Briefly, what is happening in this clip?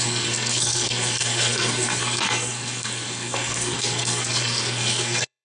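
Tap water running into a sink of live crabs.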